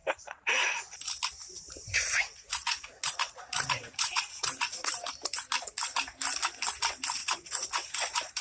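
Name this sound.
water squirt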